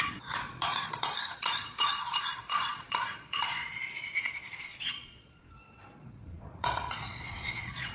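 A spoon clinking against a bowl: quick ringing taps about three a second for the first three and a half seconds, then a pause and one more clink near the end.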